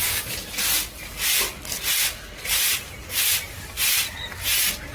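Bottle gourd leaves being plucked from their stems by hand, each pluck a short rustling tear, repeating in a steady rhythm about three times every two seconds.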